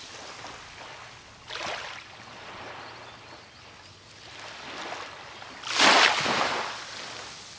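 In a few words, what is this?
waves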